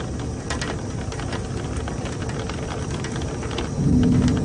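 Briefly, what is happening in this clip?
Heavy rain falling steadily in a thunderstorm.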